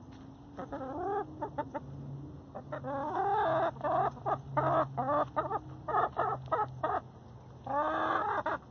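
Chickens clucking close by: a string of short calls, quickening into a rapid run in the middle, with a steady low hum underneath.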